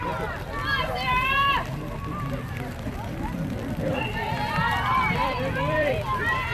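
High-pitched shouts of girls on a lacrosse field, called out in two spells of a couple of seconds each, over a low steady rumble.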